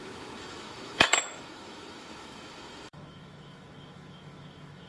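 A single sharp clink about a second in, as a lump of melted cast iron is handled, over a steady background hiss. After a cut past halfway, a steady low hum takes over.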